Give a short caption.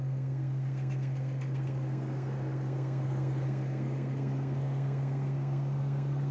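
New Holland 9090X olive harvester running under load: a loud, steady engine drone with a low hum.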